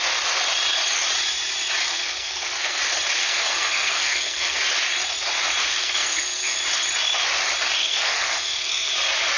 Shaver, Phillips Rotary, In hand and in use.